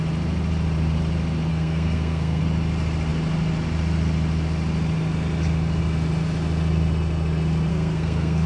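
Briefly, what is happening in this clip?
Steady low drone of the trawler's diesel engine heard from inside the boat while cruising under power, with a slow, regular pulsing underneath.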